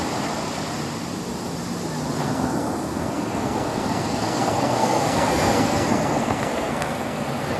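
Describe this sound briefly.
Rough sea surf breaking on a beach: a continuous rush of crashing waves and churning foam.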